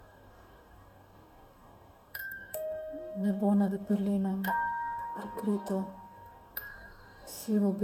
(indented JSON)
{
  "title": "writing reading window, Karl Liebknecht Straße, Berlin, Germany - Berliner Luft",
  "date": "2015-09-06 09:50:00",
  "description": "rainy sunday morning\nna plastični strehi sedi vrana\ndeževno dopoldan, nedelja, september\nposamezne kaplje dežja na pločevinasto polico\nmočan veter v krošjah dreves\nna pločniku spodaj nekaj pešcev, nekateri so z dežniki, drugi brez\npromet se pričenja gostit\nmoder dežnik in rdeč dežnik\nnebo nad Berlinom, prekrito s sivo-modrimi oblaki\nhitro potujejo z desne proti levi\niz zahoda proti vzhodu",
  "latitude": "52.52",
  "longitude": "13.41",
  "altitude": "47",
  "timezone": "Europe/Berlin"
}